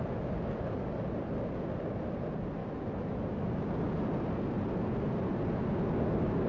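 Space shuttle Discovery's two solid rocket boosters and three liquid-fuel main engines firing during ascent: a steady, continuous rumble of rocket exhaust that grows slightly louder in the second half.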